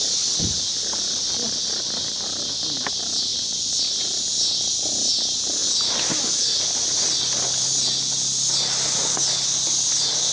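Steady, high-pitched chorus of insects pulsing in an even rhythm, with faint scattered rustles and ticks beneath it.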